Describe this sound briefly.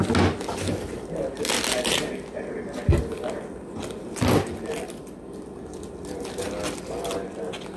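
Large outer leaves being snapped and torn off a raw cabbage head: a series of crisp cracks with crinkling, leafy rustles between them.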